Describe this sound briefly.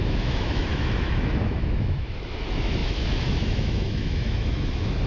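Strong wind buffeting the microphone, with rough surf washing in behind it in slow swells.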